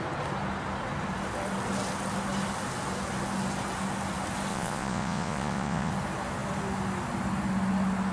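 A TTC CLRV streetcar approaching out of a tunnel, its low motor hum coming and going in short spells and growing louder near the end, over a steady hiss of road traffic.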